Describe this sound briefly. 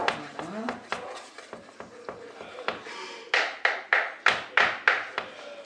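A wooden spatula stirring thick melted chocolate and egg yolk batter in an enamel saucepan, scraping against the pan.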